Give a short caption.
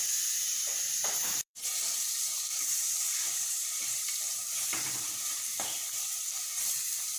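Tomato and spice masala sizzling in a clay pot, with a wooden spoon stirring and scraping against the pot now and then.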